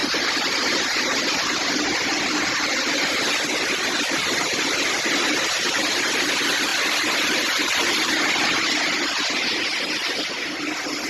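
Steady rush of flowing water and manure slurry at a screw-press manure dewatering machine, easing off slightly near the end.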